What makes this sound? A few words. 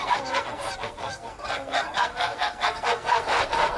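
goose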